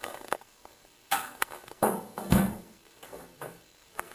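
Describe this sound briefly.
Knocks and rubbing from a camera being handled with the lens covered.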